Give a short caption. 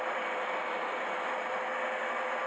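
Honda 250 cc motorcycle engine running at steady revs under way, over a constant rush of wind and road noise.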